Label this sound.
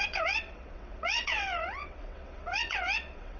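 parakeet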